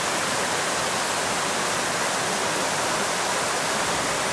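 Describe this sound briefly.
Steady rushing of running water, like a forest stream, holding an even level throughout.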